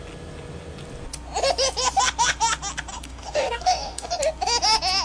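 A woman laughing: high-pitched laughter in quick, breathy bursts, starting about a second in after a short quiet stretch.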